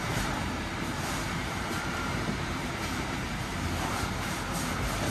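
Battery-powered blower fan of an inflatable costume running steadily, with a few faint rustles of the inflated fabric as the wearer moves.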